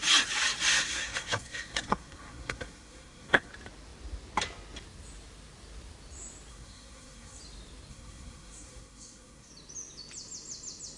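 A saw cutting wood in quick, even strokes that stop about a second in, followed by a few scattered knocks. Near the end comes a faint run of high chirps.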